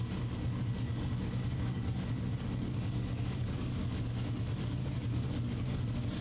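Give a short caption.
Twin-turbocharged SML race engine making a full-throttle dyno pull.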